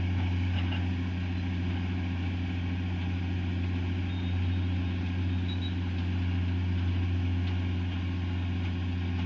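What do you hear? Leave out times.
Komatsu hydraulic excavator's diesel engine running steadily, a deep drone.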